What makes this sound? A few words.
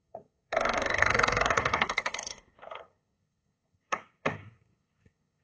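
door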